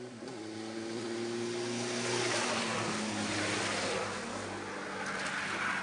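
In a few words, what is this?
motorcycle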